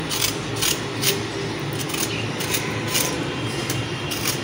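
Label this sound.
knife peeling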